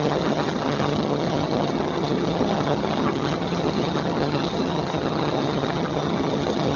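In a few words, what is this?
waterfall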